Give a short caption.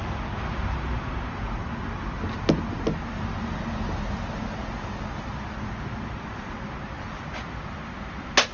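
Hand claps.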